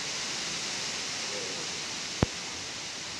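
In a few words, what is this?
wind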